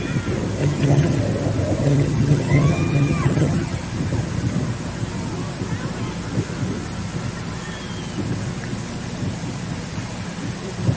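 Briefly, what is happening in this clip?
Low, fluctuating rumble of wind buffeting an outdoor microphone.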